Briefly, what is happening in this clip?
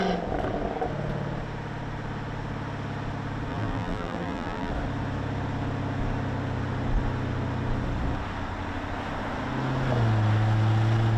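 2020 Jaguar F-Type R's supercharged 5.0-litre V8 and exhaust under way.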